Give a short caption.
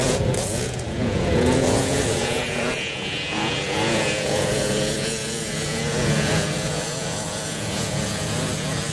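Several small two-stroke moped engines revving hard, their buzzing pitch rising and falling as they accelerate and pass.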